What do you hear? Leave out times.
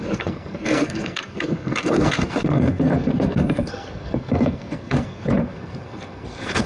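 Cutting-board seat platform being handled and fitted into place under a kayak seat: an irregular string of knocks, thuds and scrapes.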